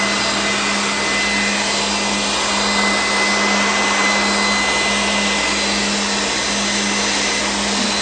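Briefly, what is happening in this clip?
Steady hum and airy whir of an electric motor blowing air.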